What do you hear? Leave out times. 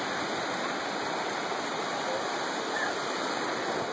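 Ocean surf breaking and washing over the shallows, a steady rushing noise.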